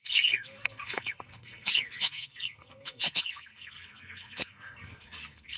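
Budgerigars chirping and chattering in quick, sharp notes and clicks that come in irregular runs.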